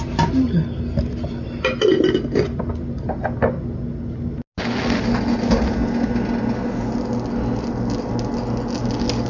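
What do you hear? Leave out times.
A few knocks and clicks of a bowl and food being handled.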